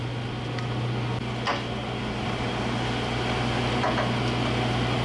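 Steady low hum of a fishing boat's machinery running, with a few faint knocks on deck.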